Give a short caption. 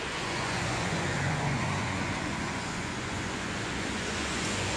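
Street traffic: cars passing one after another over a steady low engine hum, the sound swelling and fading with each pass.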